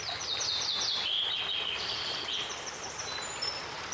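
Small songbirds singing: quick trills of high repeated notes, one run stepping down into a lower phrase about a second in, over a faint steady hiss of flowing creek water.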